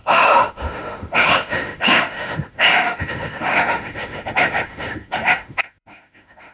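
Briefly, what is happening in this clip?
A woman making a rapid, irregular series of breathy, panting puffs without words.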